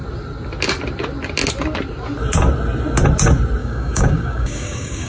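Kitchen handling at a frying pan holding a block of tofu: about six sharp clicks and taps over four seconds, then a faint steady hiss.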